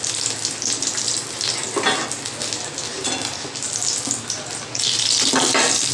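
Besan-battered bread, potato and paneer vadas deep-frying in hot oil in a steel kadhai: a steady sizzle that grows louder about four and a half seconds in. One vada, fried golden brown, is lifted out with a slotted spoon while another keeps frying.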